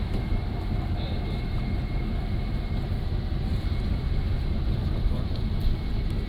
白沙碼頭, Beigan Township - On a yacht
On a yacht, sitting at the end of the yacht, Tourists